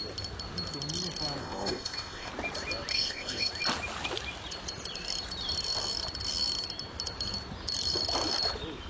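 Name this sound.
fishing reel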